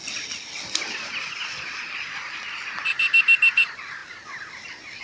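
Tall dry grass rustling as a Weimaraner bounds through it on a retrieve. About three seconds in, a bird gives a quick run of six or seven high chirps, the loudest sound here.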